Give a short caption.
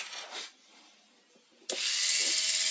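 Light handling clicks.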